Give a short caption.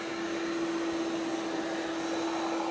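Electric hand mixer running steadily, a constant motor hum, its beaters churning homemade soap batter of used frying oil, caustic soda and detergent in a plastic basin as the mix begins to thicken.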